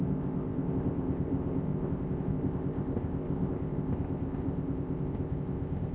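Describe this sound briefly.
Cabin noise of an Airbus A330 on its landing rollout, spoilers up.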